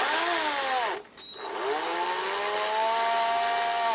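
Power drill with a 2 mm bit drilling into the plastic end of a toy X-wing's wing gun, run in two bursts: a short one of about a second, then a longer one of nearly three seconds. Each time the motor whine rises as it spins up and drops as it stops.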